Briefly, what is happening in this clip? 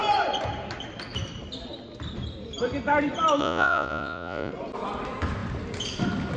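Basketball bouncing on a hardwood gym floor amid players' and spectators' voices, all echoing in a large gymnasium.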